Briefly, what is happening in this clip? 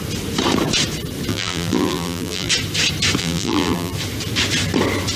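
Tennis rally.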